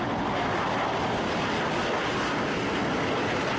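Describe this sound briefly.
Chengdu J-10 jet fighters' engines at high power during a formation takeoff.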